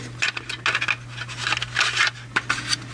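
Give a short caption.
Small clicks and scrapes of plastic model-car parts being handled, as a wheel and the plastic chassis of a model kit are fitted and pressed into the car body, over a steady low hum.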